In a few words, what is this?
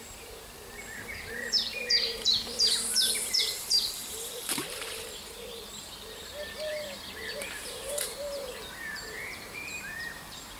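birds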